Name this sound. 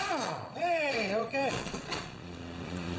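impact wrench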